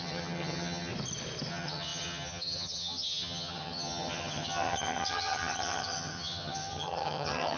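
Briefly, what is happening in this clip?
Indoor basketball game: the ball bouncing on the wooden court amid players' voices calling out, echoing in a large sports hall.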